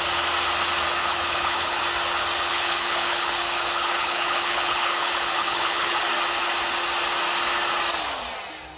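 Heat gun running steadily, blowing hot air onto a receiver's DTS chip to reflow its solder. About seven and a half seconds in it is switched off, and its steady tone slides down and fades as the fan winds down.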